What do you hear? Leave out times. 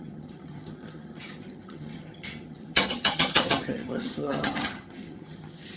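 Metal tongs clicking and scraping against a cast-iron pot while the braised short ribs are handled.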